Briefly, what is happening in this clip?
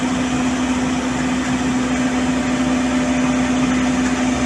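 Sumitomo HA60C crawler asphalt paver's diesel engine running with a steady hum, growing gradually louder as the paver creeps off the self-loader truck on its tracks.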